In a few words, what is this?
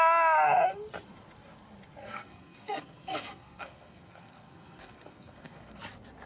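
dog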